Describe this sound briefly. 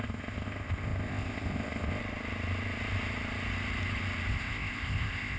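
2012 BMW G650GS Sertao's single-cylinder engine running at steady cruising speed on a dirt road, with wind and road noise over it. The engine note rises and falls a little as the rider works the throttle.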